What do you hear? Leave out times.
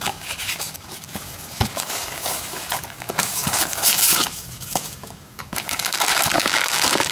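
Small cardboard box and plastic bag being handled while a power adapter is unpacked: scattered clicks and rustles.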